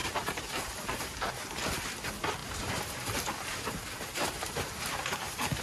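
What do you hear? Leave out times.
Feet of a walking elephant herd scuffing and crunching on a sandy, gritty track: a steady jumble of irregular soft steps.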